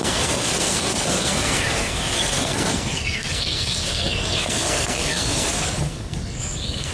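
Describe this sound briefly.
Inflatable dinghy dragged by its rope through grass and undergrowth, the hull swishing and scraping over the plants, with footsteps in the grass.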